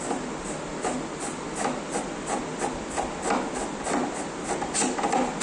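Wooden furniture leg being screwed by hand into its threaded mounting plate on a flat-pack TV unit: a string of short rubbing squeaks as it is turned, about two or three a second, louder in the later part.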